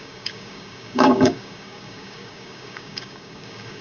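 Handling noise from the small plastic and metal parts of a butane soldering iron: a few faint ticks, and one louder short double clack about a second in.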